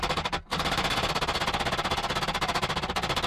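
Slag being knocked off a freshly laid stick-electrode weld bead: a fast, even rattle of metallic taps, with a brief break about half a second in.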